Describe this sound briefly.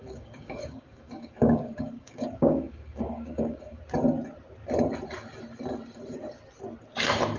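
Silicone spatula stirring thickened milk in a stainless steel pot: irregular soft scrapes and squelches.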